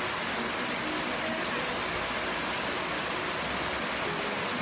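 Waterfall cascading over rocks into a pool: a steady, even rush of falling water.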